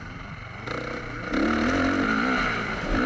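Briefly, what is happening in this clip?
Motocross dirt bike engine, heard from a camera mounted on the bike, revving up and dropping back again and again as the rider accelerates through the track.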